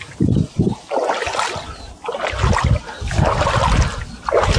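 Irregular sloshing and splashing, like boots wading through shallow water, in uneven steps with some rustling between them.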